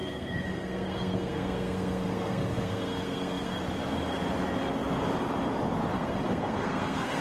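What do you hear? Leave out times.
Blackpool Balloon double-deck tram running on street track.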